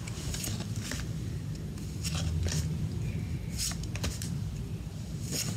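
Pokémon trading cards sliding against one another as a stack is flipped through card by card: a string of short, crisp swishes, roughly one a second.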